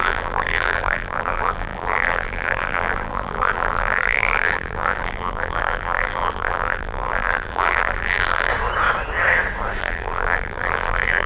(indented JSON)
{
  "title": "Königsheide, Berlin - frog concert",
  "date": "2018-06-04 20:15:00",
  "description": "Berlin Königsheide, remains of an ancient forest, little pond with many frogs, and many Long-tailed tits (german: Schwanzmeise) in the oak trees.\n(Sony PCM D50, Primo EM172)",
  "latitude": "52.45",
  "longitude": "13.49",
  "altitude": "35",
  "timezone": "Europe/Berlin"
}